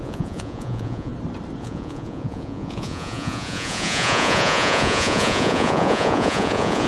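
Tornado winds blasting the microphone: a steady rushing noise that grows much louder about three to four seconds in.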